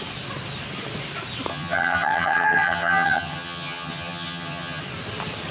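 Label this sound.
rooster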